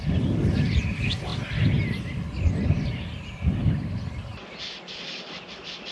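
Birds chirping and calling, with a gusty low rumble of wind on the microphone that stops about four and a half seconds in, leaving the chirps clearer.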